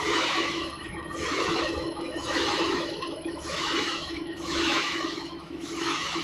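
Snack production line machinery running: a steady hum under a swishing noise that swells and fades about once a second, as core-filled pillow snacks move over the perforated steel conveyor.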